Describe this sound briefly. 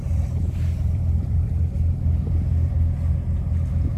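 Fire rescue boat's engines running steadily while holding the boat against the pier, a low, even drone, with a couple of faint clicks.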